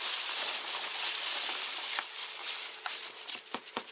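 Foam packing peanuts rustling and crunching as a hand digs through a box full of them, close to the microphone; the continuous rustle breaks into separate crackles near the end.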